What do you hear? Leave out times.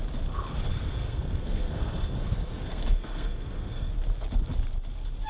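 Wind buffeting the microphone over the rumble of a downhill mountain bike's tyres on a dirt trail at speed, with a few sharp knocks.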